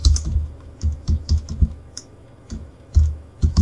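Computer keyboard being typed on: faint, irregular key clicks in short runs.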